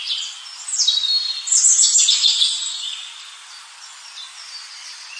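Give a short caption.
Cockatiel chattering and warbling in several bouts of rapid, high-pitched trills.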